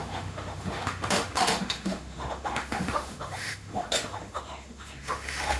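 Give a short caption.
Chickens clucking amid scattered clinks and knocks.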